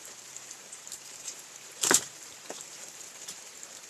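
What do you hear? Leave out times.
Steady rain falling, with scattered sharp knocks and taps over it.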